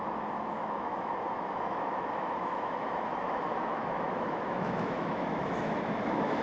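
Link light rail train running, a steady rushing rail noise that grows a little louder toward the end.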